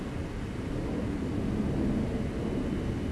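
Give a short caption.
Steady low background noise of a small room.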